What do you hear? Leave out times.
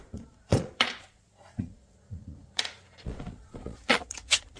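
Hand disassembly of a Rotax two-stroke snowmobile engine's recoil starter: irregular knocks, clanks and scrapes of metal tools and parts.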